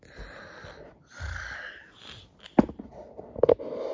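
Breathy exhaling close to the microphone, then two sharp knocks about a second apart from the phone being handled, followed by rustling.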